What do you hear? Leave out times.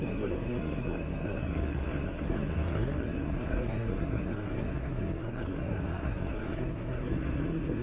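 BSA Bantam's two-stroke single-cylinder engine running steadily at road speed under a headwind, with wind noise on the microphone.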